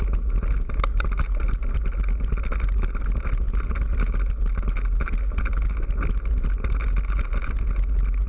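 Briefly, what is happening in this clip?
Mountain bike rolling over a gravel track, heard through the rider's action camera: steady loud wind rumble on the microphone with the rattle and crunch of tyres on loose stones.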